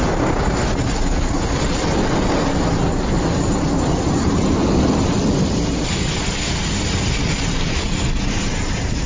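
Severe-storm wind and wind-driven heavy rain battering a car, heard from inside: a loud, steady rush of noise with a deep rumble underneath. About six seconds in, the hiss turns brighter.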